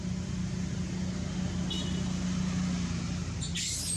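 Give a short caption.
Steady low background rumble.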